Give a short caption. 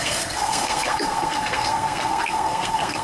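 Close-miked chewing of a grilled veggie wrap: a scatter of faint, soft wet clicks from the mouth.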